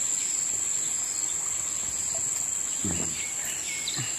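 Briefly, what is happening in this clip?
Steady high-pitched insect drone over a quiet stream-side background.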